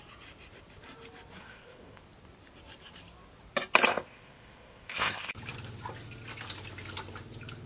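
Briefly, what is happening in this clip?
Water sloshing, splashing and dripping in a metal basin as a whole raw chicken is washed by hand.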